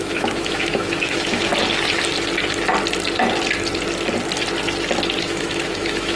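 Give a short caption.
Pieces of salted Spanish mackerel sizzling in hot oil in a wok, fried golden brown, with a spatula and wire strainer clicking and scraping against the pan as the fish is lifted out.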